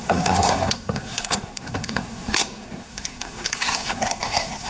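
Soviet FED-5C rangefinder camera being handled, its mechanism giving a quiet run of small irregular clicks, with one louder click about two and a half seconds in.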